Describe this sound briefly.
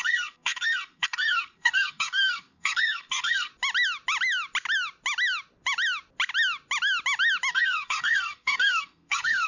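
Rubber duck toy squeaked over and over. A few short, even-pitched squeaks come first.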